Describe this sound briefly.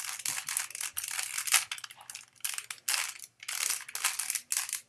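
A plastic 3x3x3 Rubik's cube being scrambled by hand: its layers are turned rapidly in a dense, continuous clacking rattle of plastic pieces, broken by a few short pauses.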